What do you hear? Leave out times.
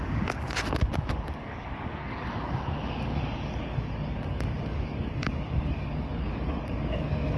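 Lyon Alstom Citadis tram approaching and passing at close range.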